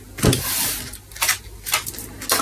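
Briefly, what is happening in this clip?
A deck of tarot cards being handled and cut by hand.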